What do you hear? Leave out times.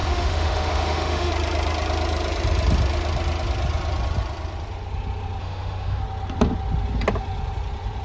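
1996 Honda Acty van's small three-cylinder engine running at idle, a steady low rumble.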